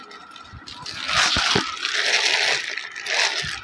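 Rustling and handling noise from clothes being moved about on a table, with a couple of soft knocks about one and a half seconds in.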